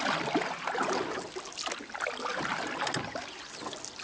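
Irregular splashing, rushing noise like moving water, with a sharp click about three seconds in.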